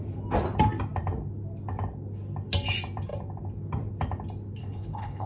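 Metal utensil clinking and scraping against a stainless steel pot and a glass storage container as cooked chicken is lifted out of its broth. The clinks and knocks come irregularly, loudest about two and a half seconds in, over a faint steady low hum.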